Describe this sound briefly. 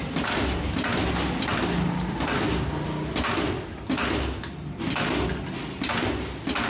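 Stainless steel strips being spot welded to a basket rim by a foot- or lever-operated spot welder.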